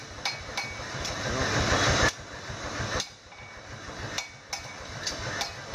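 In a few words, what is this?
hammer on anvil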